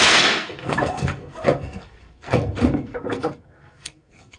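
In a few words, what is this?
marking tools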